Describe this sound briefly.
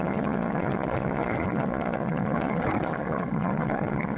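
Mountain bike riding down a leaf-covered dirt trail, heard from a camera on the front fork: the knobby front tyre rolls over the ground in a steady rumble, and the bike rattles with constant small clicks.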